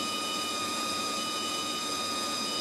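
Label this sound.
lathe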